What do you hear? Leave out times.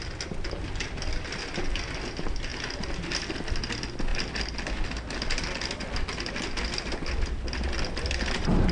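Small plastic wheels of a shopping trolley rattling over cobblestones.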